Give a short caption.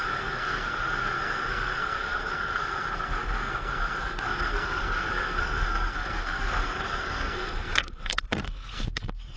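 A KTM Duke motorcycle riding fast, with a steady rush of wind and engine noise.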